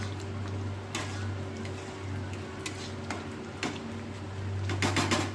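A ladle stirring thick, sizzling curry masala in a black kadai, scraping and knocking against the pan now and then, with a quick cluster of knocks about five seconds in. A steady low hum runs underneath.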